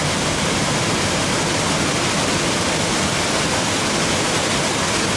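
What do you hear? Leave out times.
Waterfall pouring into its plunge pool.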